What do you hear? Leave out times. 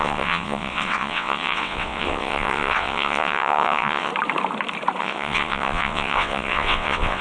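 Muffled underwater water noise from a camera held below the surface while snorkelling: gurgling and sloshing as it moves through the water.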